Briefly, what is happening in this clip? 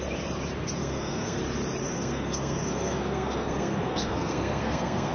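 Outdoor ambience of road traffic going by.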